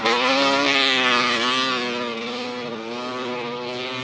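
Twin-cylinder two-stroke engine of a large-scale RC Baja buggy revving hard, its pitch dropping and climbing again and again with the throttle. It is a little quieter after about two seconds.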